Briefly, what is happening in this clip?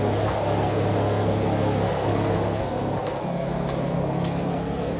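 Steady low mechanical hum of running machinery.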